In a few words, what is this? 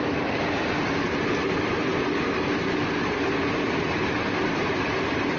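machinery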